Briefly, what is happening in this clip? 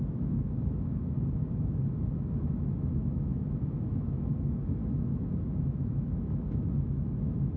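Steady cabin drone of a Boeing 737-900ER airliner in flight: a low, even rumble of its two CFM56-7B engines and the air rushing past the fuselage, heard from a passenger seat.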